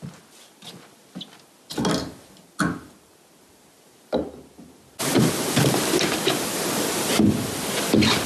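Scattered light knocks and clicks with quiet gaps between them. A little past halfway a steady hiss sets in, carrying several heavier thuds.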